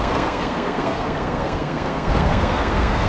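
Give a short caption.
Rushing river rapids and paddle splashes around a whitewater kayak, with wind buffeting the microphone.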